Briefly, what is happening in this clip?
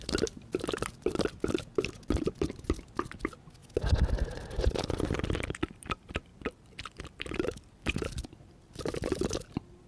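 Rapid close-miked mouth sounds: tongue flutters, wet clicks and pops, with fingers flicked across the lips.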